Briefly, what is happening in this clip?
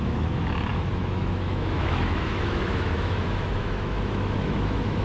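Motorcycle engine running under way, heard through wind and road noise, its note shifting up and down with throttle and speed.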